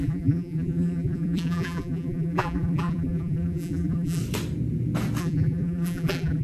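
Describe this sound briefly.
Tape being peeled off a white plastic helmet piece by hand.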